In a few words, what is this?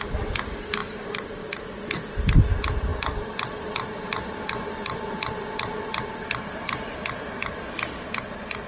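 fuel pump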